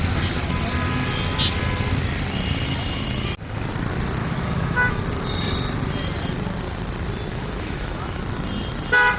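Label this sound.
traffic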